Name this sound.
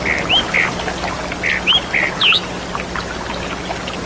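stream and birds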